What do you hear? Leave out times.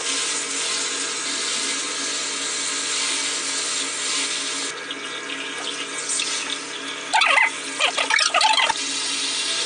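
Handheld shower head spraying a steady stream of water into a basin of napa cabbage while hands rinse the leaves, a stage in making kimchi.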